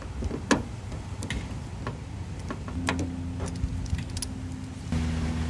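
Scattered light clicks and taps of hands working at the handle-screw access hole and grommet on a car door's edge, with one sharper click about half a second in. From about halfway a steady low hum joins in.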